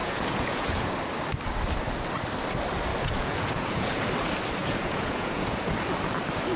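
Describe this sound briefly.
Fast river current rushing and splashing around inflatable packrafts, with wind noise on the microphone. A few brief, sharper splashes stand out.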